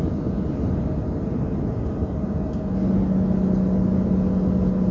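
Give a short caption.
Semi-truck's diesel engine and road noise heard inside the cab while cruising at highway speed.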